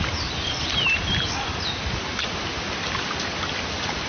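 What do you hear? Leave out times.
Bare hands squelching and scooping wet mud and shallow water.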